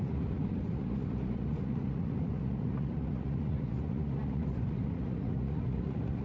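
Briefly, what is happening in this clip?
Airbus A320 cabin noise on approach: a steady roar of the engines and the airflow over the fuselage, heard from a seat over the wing.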